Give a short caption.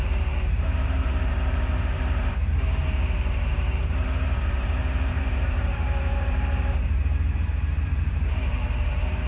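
Tow truck's engine running steadily under load while its winch drags a car up out of a ditch. A steady low hum with a whine above it whose pitch shifts several times as the load changes.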